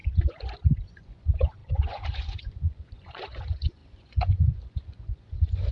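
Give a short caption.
Water splashing and dripping in irregular bursts as a wet cast net is hauled out of a shallow river and gathered up by hand, over low thumps.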